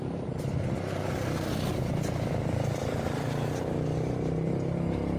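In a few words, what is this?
vehicle engine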